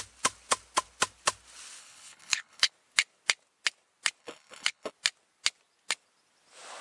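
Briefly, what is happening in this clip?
Steel striker struck repeatedly against a flint to throw sparks for lighting char cloth.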